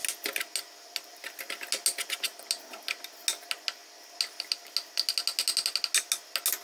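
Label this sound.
frying eggs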